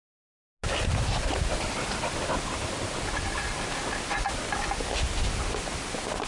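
After about a second of dead silence, faint scattered clicks and light taps of a hand handling a frying pan and the food in it.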